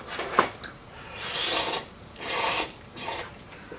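A person slurping noodles from a cup of instant noodles, twice: one slurp about one and a half seconds in and a shorter one a second later.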